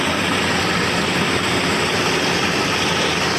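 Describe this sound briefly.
Full-feed combine harvester running steadily while harvesting paddy: a dense, unbroken mechanical din of engine and threshing machinery.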